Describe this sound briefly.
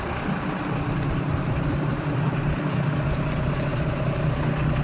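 Diesel engine of a Mercedes-Benz Atego 1224 truck idling steadily with a low hum.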